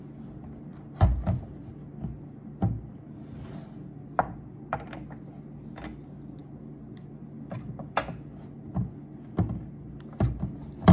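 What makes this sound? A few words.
plastic packaging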